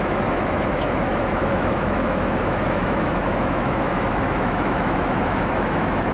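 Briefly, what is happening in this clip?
Steady loud roar of a Boeing 777-200's Pratt & Whitney jet engines and airflow heard inside the passenger cabin.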